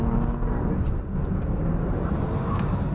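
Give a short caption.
2015 Ford Focus 1.0 EcoBoost turbocharged three-cylinder, heard from inside the cabin, revving up and falling off again and again as the car is driven hard, over a heavy low rumble of road and tyre noise.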